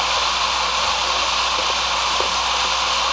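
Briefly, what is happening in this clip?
Steady rush of water flowing and splashing inside a storm drain pipe, echoing in the enclosed pipe.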